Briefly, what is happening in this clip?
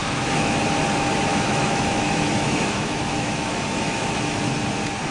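HOMAG Optimat BOF 211/30/K CNC woodworking machining centre running: a steady, loud machine drone with a whine over a dense hiss.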